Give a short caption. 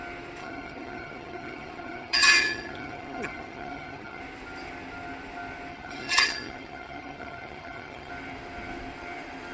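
Electric trains standing at a platform, their equipment giving a steady hum at several fixed pitches as a Shinano Railway SR1 series train departs.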